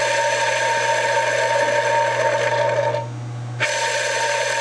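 The G56's worn clutch release bearing, a constant-contact bearing with 99,000 miles on it, being spun on the input shaft guide tube. It gives a steady whirring with several held tones, stops for about half a second near three seconds in, then spins up again.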